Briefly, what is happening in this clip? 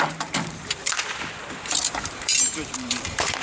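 Sharp metal clicks and clacks of AK-74 rifle parts being handled and snapped together by hand in a timed assembly drill.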